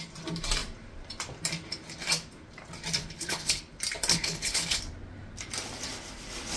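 Kitchen knife chopping an onion on a cutting board: faint, irregular taps of the blade hitting the board.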